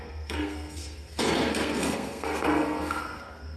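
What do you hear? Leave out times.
Plastic craft pieces handled and set down on a table by gloved hands.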